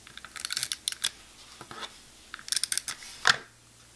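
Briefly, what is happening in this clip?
Journal paper and sticker sheets being handled close to the microphone: crinkling and rustling in three short spells with a few sharp clicks.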